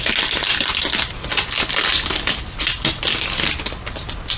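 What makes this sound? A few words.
foil wrapper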